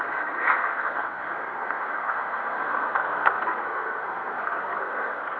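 Small surf washing and splashing around a sit-on-top kayak: a steady hiss of moving water, with one short click about three and a half seconds in.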